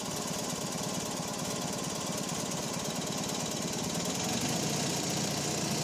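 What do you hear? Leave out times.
Turf Master 16/42 lawn tractor's 16 hp Briggs & Stratton engine running steadily through a homemade vertical exhaust pipe.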